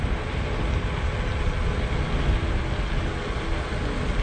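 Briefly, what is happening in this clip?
Xiaomi M365 Pro electric scooter being ridden on asphalt: wind buffets the handlebar camera's microphone with a constant, uneven low rumble over the hiss of the tyres on the path, and a faint whine comes and goes.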